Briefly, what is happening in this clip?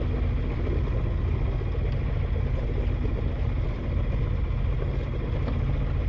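Sailboat's inboard engine running steadily while motoring with the sails furled: a constant low drone.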